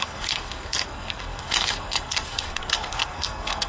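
Metal carabiners clinking and clicking as one is picked out of a set of climbing hardware: a scatter of sharp, irregular metal clicks.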